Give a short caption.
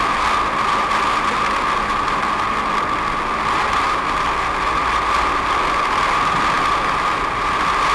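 Heavy cloudburst rain hitting a moving car's roof and windshield, heard from inside the cabin as a loud, steady hiss mixed with the car's road and engine noise.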